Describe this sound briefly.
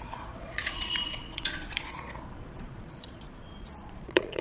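Light clicks and rustling from hands handling a plastic spray bottle and a wad of cotton wool.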